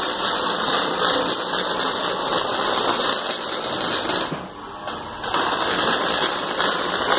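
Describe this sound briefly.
Small electric gearmotors of a rover prototype running its 3D-printed wheels, the gearboxes whirring with a steady high whine and a ratchety, gear-grinding buzz.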